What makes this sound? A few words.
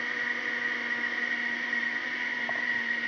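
blender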